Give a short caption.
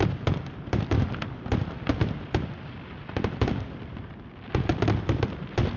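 Fireworks going off.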